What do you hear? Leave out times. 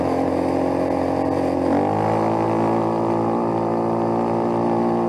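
Quad bike engine running while riding.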